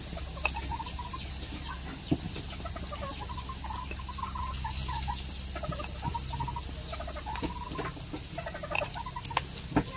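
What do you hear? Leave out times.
Chickens clucking faintly in short, scattered calls over a low steady hum.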